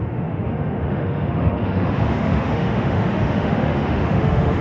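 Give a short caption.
Wind buffeting the camera's microphone over the steady wash of ocean surf, a constant low noise with no clear events.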